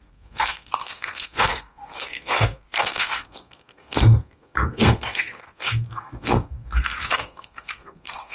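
Slime being squished and kneaded by hand, giving irregular sticky crackles and pops in short bursts with brief pauses between them.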